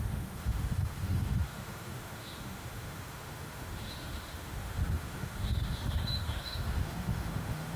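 Outdoor ambience: irregular gusts of low rumble, like wind on the microphone, with several short bird chirps. A steam locomotive approaching from a distance is heard only faintly under it.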